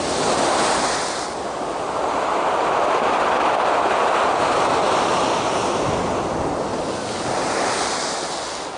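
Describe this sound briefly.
Storm surf: big sea waves breaking and washing up the shore.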